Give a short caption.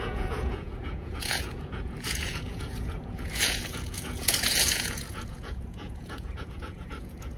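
Bernese mountain dog panting.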